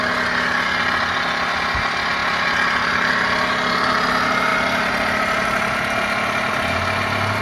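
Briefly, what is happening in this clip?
A 24-volt electric go-kart motor driving a converted outboard's gears and propeller out of the water, running loud.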